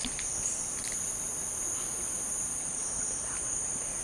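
Steady, shrill chorus of insects holding several high tones at once, with a few sharp clicks in the first second.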